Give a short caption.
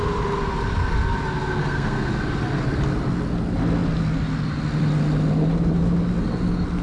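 Huck Cycles Stinger 3000 electric moped's motor whining under way.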